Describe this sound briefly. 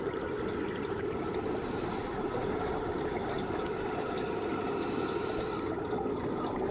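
Swimming-pool ambience heard through a submerged microphone: a steady, muffled wash of noise with faint steady tones running above it.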